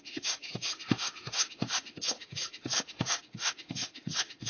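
Quick scratchy scrubbing strokes, about four a second, across an iPhone 6s logic board wetted with alcohol, as the board is cleaned after a burnt component was removed.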